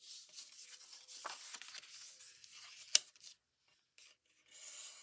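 Bone folder rubbed along the scored folds of patterned paper, a soft, irregular scraping and rustle of paper, with one sharp click about three seconds in.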